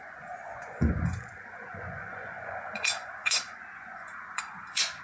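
Sharp clicks and clinks of metal cylinder-head parts and a valve spring being handled on a workbench: a dull knock about a second in, then four short clicks between three and five seconds in, two of them loud. A faint steady hum underneath.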